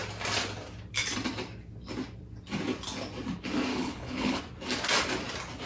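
Potato chips being crunched and chewed in irregular crunches, with some crinkling of the chip bag near the end.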